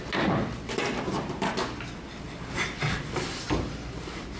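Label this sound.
bed frame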